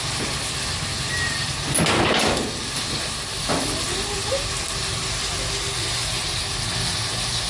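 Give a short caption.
A few sharp knocks and clatters of cooking utensils being handled at a wood-fired clay stove.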